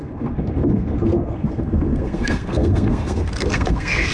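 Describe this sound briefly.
Wind buffeting the microphone over water slapping against a small fishing boat's hull.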